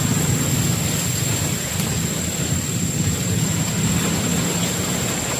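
Steady outdoor background noise: a low hum and a constant high-pitched whine, unchanging and with no distinct events.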